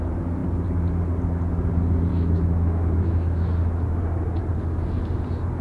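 Steady low engine drone with a constant hum that neither rises nor falls, and a few faint high chirps here and there.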